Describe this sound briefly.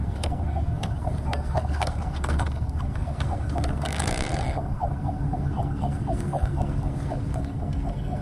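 Outdoor ambience with a low rumble, likely wind on the microphone.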